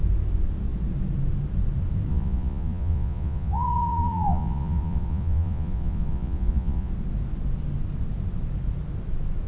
Soundscapes > Nature
AMBIANCE nocturne chouette hulotte + insectes (niveau bas) - night atmosphere with tawny owl, very low record
Une ambiance enregistrée de nuit, silence et chouette hulotte, niveau très faible (à remonter) - night atmosphere with tawny owl and insects, silence, very low record, couple ORTF